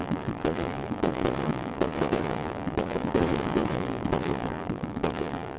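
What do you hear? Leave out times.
Fireworks display.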